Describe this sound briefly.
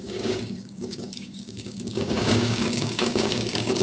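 Dry soap shavings crushed and crumbled between the fingers.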